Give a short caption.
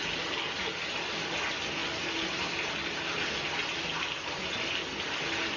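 Bathtub faucet running steadily, water pouring from the spout into the tub.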